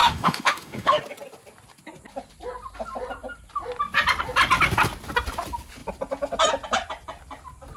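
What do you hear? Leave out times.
Roosters and hens clucking and squawking in repeated loud bursts, with two brief dead-silent breaks between them.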